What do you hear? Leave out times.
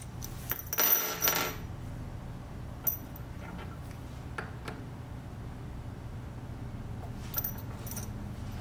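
Small steel pins clinking against each other and against an aluminium plate as they are handled and set into its holes: scattered metallic clicks.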